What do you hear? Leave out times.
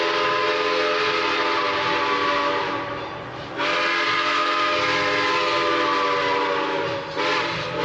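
The chime whistle of Iowa Interstate 2-10-2 steam locomotive No. 6988 sounds a chord in two long blasts, a short one and another long one: the standard grade-crossing whistle signal.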